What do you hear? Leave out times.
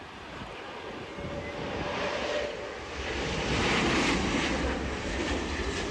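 Airbus A330-300 airliner landing, its Rolls-Royce Trent 700 engines running as it passes close.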